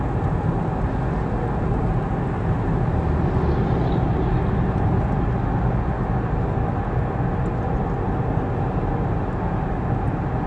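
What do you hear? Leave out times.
Steady road and tyre noise with engine hum inside a Ford Mustang's cabin, cruising at highway speed.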